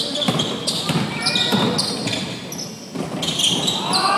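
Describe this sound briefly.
Basketball game on a hardwood court: the ball bouncing, sneakers squeaking on the floor, and players' indistinct calls and shouts.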